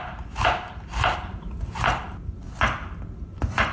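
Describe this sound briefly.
Chef's knife slicing kabana sausage on a wooden cutting board.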